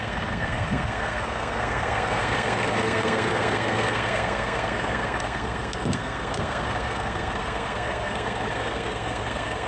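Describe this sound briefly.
Scania R440 truck's 13-litre straight-six diesel idling steadily.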